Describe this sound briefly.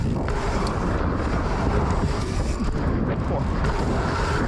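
Mountain bike ridden at speed on a dirt course, heard from a rider-mounted camera: a steady rush of wind over the microphone with rolling tyre noise.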